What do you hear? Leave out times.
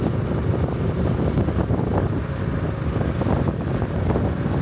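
A vehicle engine running steadily.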